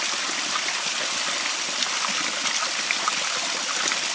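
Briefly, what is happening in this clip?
A small waterfall running over rocks: a steady, even rush and splash of water.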